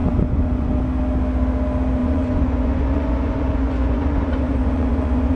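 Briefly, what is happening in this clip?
Rotary drilling rig running steadily under load as it drives temporary borehole casing into the ground: a constant mechanical drone with a steady hum.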